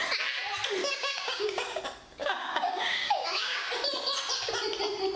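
A baby and a child laughing hard in long, high-pitched bouts, with a short break about two and a half seconds in.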